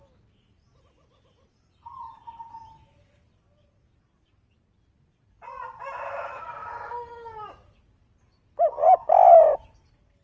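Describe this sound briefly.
Spotted dove (tekukur), a "kuk 3" bird, cooing in short phrases of pitched notes that each rise and fall.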